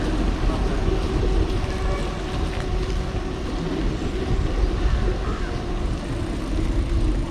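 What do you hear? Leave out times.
Steady low rumble of wind on the microphone and road traffic, heard from a moving bicycle, with a faint steady engine hum underneath.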